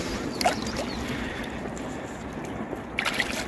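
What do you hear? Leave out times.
Shallow river water flowing and lapping along the bank, with a few small splashes.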